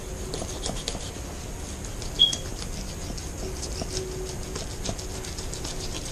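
Knife slicing along the back of a northern pike while filleting it: a run of small scratchy clicks and crackles as the blade cuts and the slimy fish is handled, with one sharper click about two and a half seconds in.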